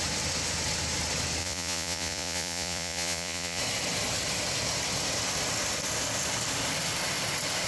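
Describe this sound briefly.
Battery-recycling line running steadily: a hammer mill with conveyor belts and a cross belt magnet, giving a constant machinery drone.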